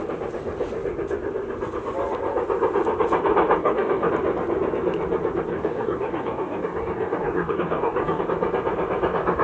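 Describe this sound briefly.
Steam locomotive 75014 Braveheart, a BR Standard Class 4 4-6-0, working hard up a climb with a train: a steady run of exhaust beats that grows louder as it approaches.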